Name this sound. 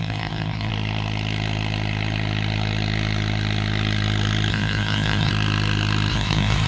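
tractor engine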